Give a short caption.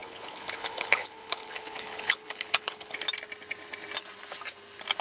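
Irregular light metallic clicks and clinks: a screwdriver working the small slotted screws out of the metal bottom cover of an avionics box, and the loose screws and cover being handled.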